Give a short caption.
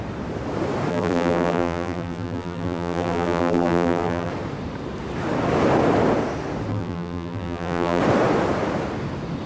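Field recording of waves washing in.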